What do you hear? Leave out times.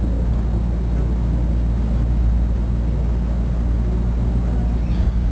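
Steady low hum of electric fans and an air conditioner running.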